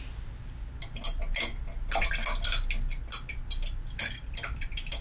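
A paintbrush being rinsed in a water cup: a quick, irregular run of clinks and small splashes as the brush is swished and knocked against the cup, starting about a second in and stopping just before the end.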